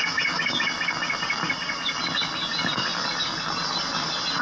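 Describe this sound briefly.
Chirping animal calls.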